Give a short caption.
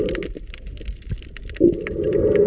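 Underwater sound through a submerged camera.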